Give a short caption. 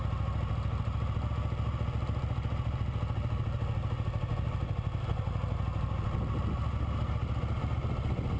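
Motorcycle engine running steadily with no revving, its sound strongest at the low end, heard from a camera riding on the moving bike.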